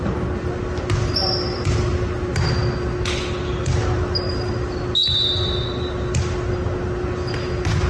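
A volleyball thudding on a hardwood gym floor several times, with sneakers squeaking between the thuds. A sharper smack comes near the end as the ball is struck for a jump serve. A steady low hum runs underneath.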